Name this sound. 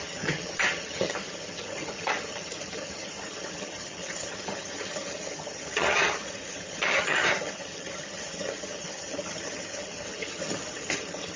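kitchenware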